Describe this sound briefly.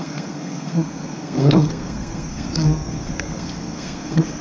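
Wild honeybees buzzing around their nest as it is smoked, a steady low hum that swells and fades.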